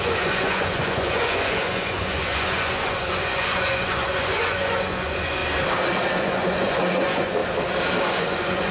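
Freight train of tank cars rolling past at close range: a continuous rumble of steel wheels on rail, with scattered clacks as wheels cross rail joints and a faint steady high wheel squeal.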